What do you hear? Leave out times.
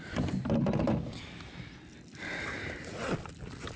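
Hollow knocks and thumps on a plastic fishing kayak as a fish and gear are handled aboard.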